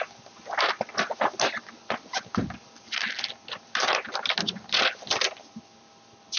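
Paper rustling and crinkling in irregular bursts as a magazine's pages are handled and turned, with a short pause shortly before the end.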